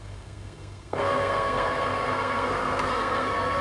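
Cricut Explore Air 2 cutting machine starting up about a second in: a steady motor whine with several held tones.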